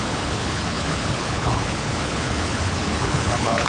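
Steady, even outdoor hiss of course ambience picked up by a greenside microphone, with no distinct putter strike or other event standing out.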